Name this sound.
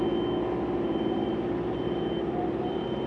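reversing alarm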